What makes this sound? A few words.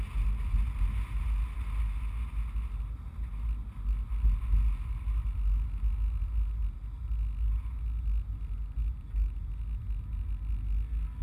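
wind noise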